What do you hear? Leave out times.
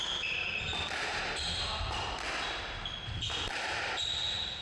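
Squash rally: the ball smacking off rackets and court walls in a string of sharp, irregular hits that ring around the enclosed court, with court shoes squeaking briefly on the wooden floor between them.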